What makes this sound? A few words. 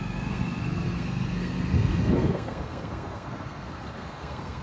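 vehicle engine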